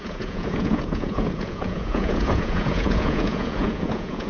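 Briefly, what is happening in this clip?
Mountain bike riding down a rough forest dirt trail: tyres rolling over dirt, leaves and stones, and the bike rattling over bumps with many small knocks and clatters over a low rumble.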